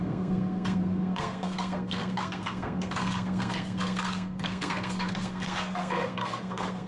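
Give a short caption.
Grill brick scrubbed back and forth across a steel flat-top griddle.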